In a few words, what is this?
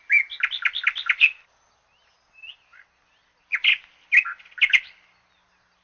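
bird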